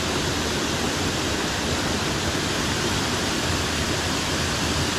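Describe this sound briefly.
Steady rush of water spilling over a small concrete weir into a creek pool.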